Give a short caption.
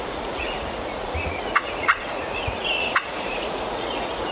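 Wild turkey calling at dawn over scattered songbird chirps.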